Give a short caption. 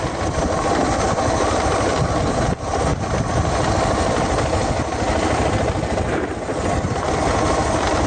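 Car engine running with a steady rushing noise while the car drives.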